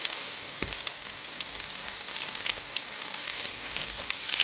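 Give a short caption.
Grated-potato pancakes (Kartoffelpuffer) frying in hot oil in a pan.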